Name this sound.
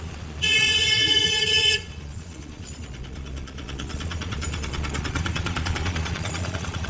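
car horn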